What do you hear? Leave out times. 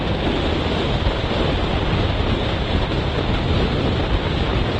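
Steady wind rushing over the microphone of a motorcycle ridden at about 75 km/h on a highway.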